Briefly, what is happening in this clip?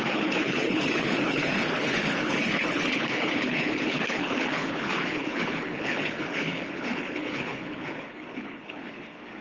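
High-volume office printer/copier running a print job, a steady mechanical whirr with rapid clicking as sheets feed through.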